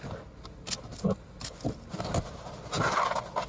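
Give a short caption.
Hands working a car radio wiring harness behind the dash: faint rustling and scraping of wires and plastic connectors, with scattered small clicks.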